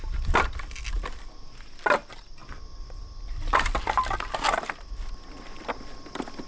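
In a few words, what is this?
wood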